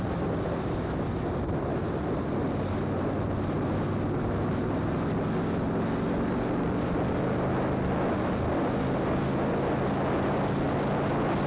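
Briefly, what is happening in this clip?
Motorcycle engine running at cruising speed under heavy wind rush on the microphone, its pitch shifting a few times.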